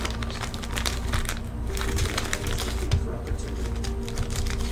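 Thin plastic crinkling as trading cards are handled and sleeved: a run of small crackles and ticks, in bursts through the first three seconds or so.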